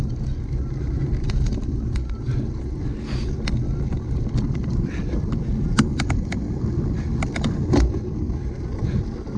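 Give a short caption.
Cyclocross bike being ridden hard over a rough course: a steady low rumble of tyres on the ground, with frequent sharp rattles and knocks from the bike over bumps.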